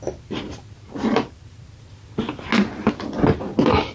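A 24-inch steel breaker bar being lifted out of its blow-molded plastic tool case: irregular knocks, scrapes and rattles of metal against hard plastic, busiest in the second half.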